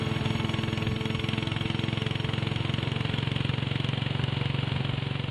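Sidecar motorcycle's engine running at a steady cruise, with a fast, even pulse and road and wind noise.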